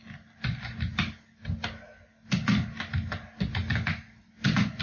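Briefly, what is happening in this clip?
Typing on a computer keyboard.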